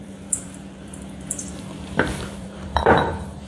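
Metal spoon scraping crushed black pepper out of a stone mortar into a stainless steel bowl, with light scraping followed by a few clinks and knocks of spoon, stone and bowl, the loudest about two and a half seconds in.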